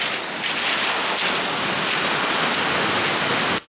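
Heavy surf breaking and washing up the beach, a loud steady rush, with some wind on the microphone; it cuts off suddenly near the end.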